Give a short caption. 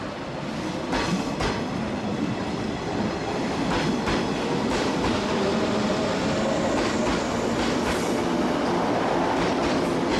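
Electric multiple-unit train running past on jointed rail, its wheels clicking over the rail joints.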